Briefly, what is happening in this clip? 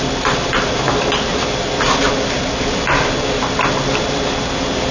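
Wooden burr puzzle pieces clacking and knocking against each other and the tabletop as they are set down and slid into place.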